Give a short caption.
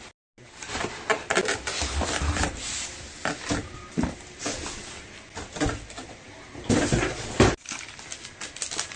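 Cardboard boxes being handled: rustling, scraping and knocking of corrugated cardboard as a laptop box is pulled out of its shipping carton and a cardboard insert is lifted out.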